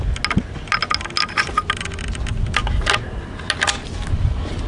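A series of sharp metallic clicks and clacks from the action of a Springfield Model 1873 trapdoor carbine being loaded: a .45-70 cartridge goes into the open breech and the hinged breechblock is swung shut.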